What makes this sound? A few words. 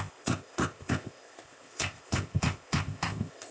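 chisel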